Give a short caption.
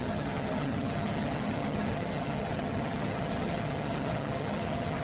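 Cabin sound of a 1998 Orion V transit bus under way: its Detroit Diesel Series 50 four-cylinder diesel and Allison B400R automatic transmission running as a loud, steady drone, with a humming tone that shifts up and down in pitch a few times.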